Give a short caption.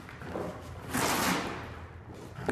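Two Norfolk terriers worrying small cardboard boxes on a hard floor: irregular scraping, crinkling and tearing of cardboard, with the boxes knocking against the floor now and then.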